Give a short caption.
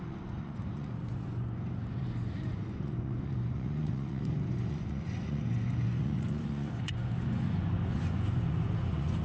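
A steady low engine hum that slowly grows louder.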